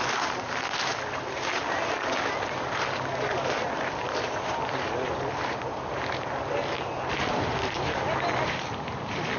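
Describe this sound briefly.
Indistinct voices and footsteps.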